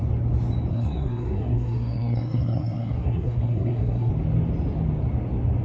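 Steady low outdoor rumble. A few faint, short, high bird whistles come in during the first half.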